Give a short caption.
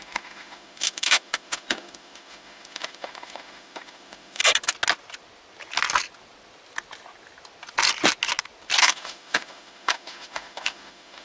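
Thin white wrapping sheet rustling and crinkling as it is folded and pressed around a box.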